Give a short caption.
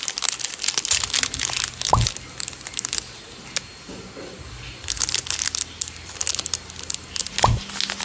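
Plastic packaging crinkling and rustling in clusters as small items are unwrapped and handled, with three sharp knocks spread through it.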